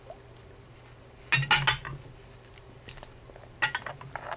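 Glass ink bottle of Diamine Fire Embers being handled in its ornate metal holder while its cap is unscrewed. Several sharp clicks and clinks of glass and metal, the loudest cluster about one and a half seconds in.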